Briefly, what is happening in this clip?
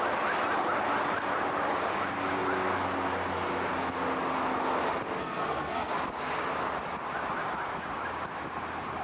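Road traffic on a highway: buses and cars running and passing, a continuous mixed noise with a wavering warble through it.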